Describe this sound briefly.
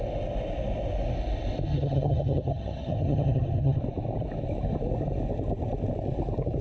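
Scuba diving heard underwater.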